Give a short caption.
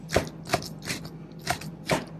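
A 6-inch kitchen knife chopping soft canned chipotle peppers on a wooden cutting board.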